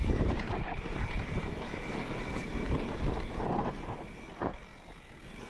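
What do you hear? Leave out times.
Mountain bike rolling down a dusty dirt singletrack: tyre rumble over the ground, the bike rattling, and wind buffeting the camera's microphone.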